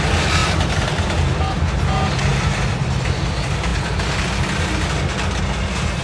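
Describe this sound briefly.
CSX diesel locomotive running mid-train in a slow coal train as it passes, giving a steady low engine drone over the continuous rumble of the hopper cars' wheels on the rails.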